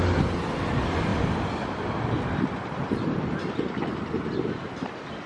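City street traffic: a vehicle's low engine rumble, loudest at the start and fading after about a second, then steady road noise.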